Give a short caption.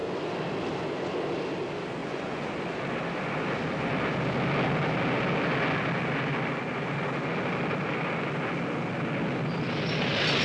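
Subway train running on the rails, growing steadily louder.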